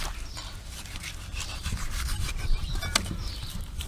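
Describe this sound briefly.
A large knife slicing through a raw lamb leg on a wooden cutting board, with scraping and a few light knocks of the blade and meat against the wood.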